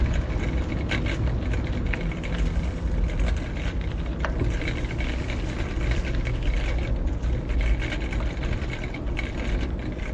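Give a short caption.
Street noise heard from a moving bicycle: a steady low rumble of riding and passing traffic, swelling and easing with no clear single event.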